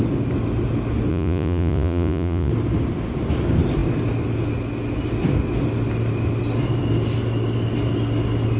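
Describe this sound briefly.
Inside an R160 New York subway car running at speed through a tunnel.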